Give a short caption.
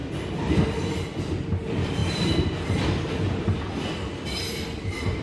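R142 New York subway car running through a tunnel, heard from inside the car: a steady rumble of wheels on rail, with high-pitched wheel squeals that come and go and occasional knocks.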